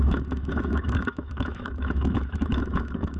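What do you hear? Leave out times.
Mountain bike ridden fast over a rough dirt forest trail: a heavy low rumble of wind buffeting the action-camera microphone, with constant rattling and clatter from the bike and tyres on the bumpy ground.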